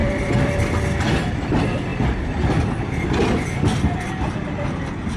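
Toyama city streetcar passing close by, its steel wheels rumbling and clacking over the street track. A steady whine sounds for about a second near the start.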